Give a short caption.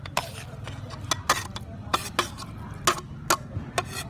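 Cast-iron meat grinder working raw meat through its cutting plate: a run of irregular scraping bursts of uneven length over a steady low hum.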